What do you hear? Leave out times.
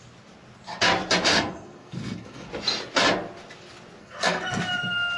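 Scattered knocks and clunks of wood and metal as firewood is loaded into a small steel Winnerwell wood stove.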